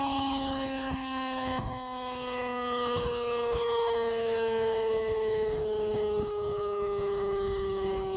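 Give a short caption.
Federal Electric Fedelcode Model 1 electromechanical warning siren sounding a short blast.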